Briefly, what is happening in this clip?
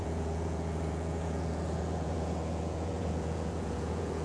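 Piston engine and propeller of a high-wing light aircraft, heard from inside the cabin in flight. It is a steady, unchanging drone, deepest and loudest in its low rumble.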